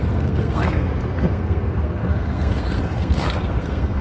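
Small wooden river boat being rowed: two short water splashes from the oar, about a second in and again near the end, over a steady low rumble.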